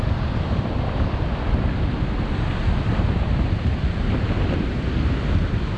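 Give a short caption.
Small waves breaking and washing up onto a sandy beach, with a strong onshore sea wind buffeting the microphone in a steady low rumble.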